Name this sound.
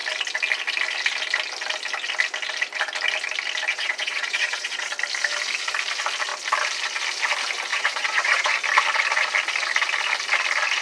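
frying food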